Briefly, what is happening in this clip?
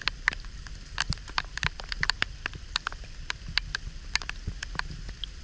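Rain falling on open water, a steady hiss with scattered sharp drip ticks.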